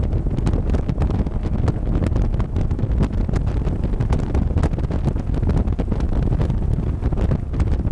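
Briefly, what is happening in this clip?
Mazda MX-5 race car at racing speed, heard from an onboard camera in the cockpit: a loud, rough drone of engine, road and wind noise.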